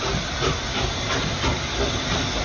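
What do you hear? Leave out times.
Three-cylinder Baden G 12 (DR class 58) steam locomotive working a train.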